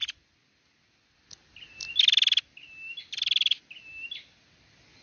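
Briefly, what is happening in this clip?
Female prenjak, a grey, rufous-faced ashy tailorbird, calling over and over.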